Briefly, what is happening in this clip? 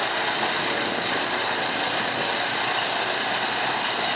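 Trailer-mounted wood chipper running at working speed as an excavator's grapple feeds it branches: a loud, steady engine and machinery noise that dips briefly a couple of times.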